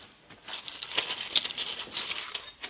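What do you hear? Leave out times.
Crushed debris from a pressed data storage device clinking and crackling as a gloved hand lifts it off the steel anvil, small fragments tinkling onto the metal.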